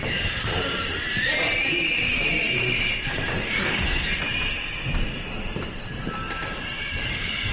Museen Dahlem, Berlin, Germany - steps hearer
Berlin, Deutschland, European Union, 19 May 2013, ~16:00